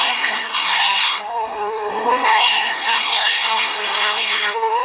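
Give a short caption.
Handheld electric plane running as it cuts along a wooden board: a loud motor whine whose pitch sags and recovers several times as the blade bites into the wood.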